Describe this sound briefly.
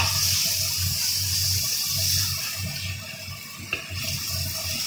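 Duck pieces sizzling in a wok over a gas flame, a steady frying hiss.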